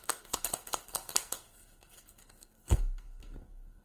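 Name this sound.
playing cards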